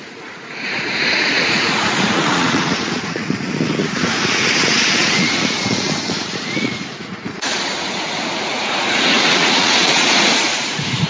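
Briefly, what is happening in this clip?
Sea waves breaking and washing up onto a sandy beach, the surf swelling and easing several times.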